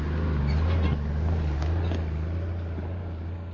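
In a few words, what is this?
4x4 engine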